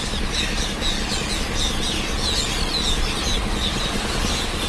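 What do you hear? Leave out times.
A flock of terns calling over and over, many short high calls overlapping, with a low steady rumble underneath.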